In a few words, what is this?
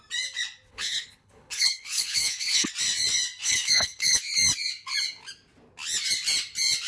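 parrot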